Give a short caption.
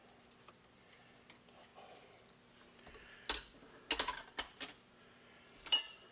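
Sockets and hand tools clinking and clanking against steel at a truck's front wheel hub while the wheel bearing's mounting bolts are being worked on: scattered single metallic knocks, a few of them ringing sharply, over a steady low hum.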